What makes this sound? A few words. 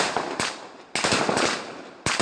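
fireworks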